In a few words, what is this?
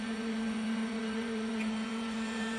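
CNC router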